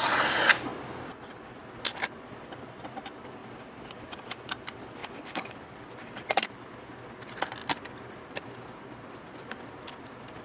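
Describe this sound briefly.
Hand tool working wood.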